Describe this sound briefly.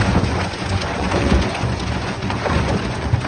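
Water splashing in a tote tank as a netful of freshly caught milkfish thrashes in it, with water spilling from the net. The splashing is loud and steady and made of many small splashes.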